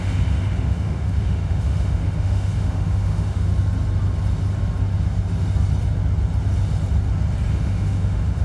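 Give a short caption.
Steady low rumble of a large ship under way, its engines droning with a rushing wash over them.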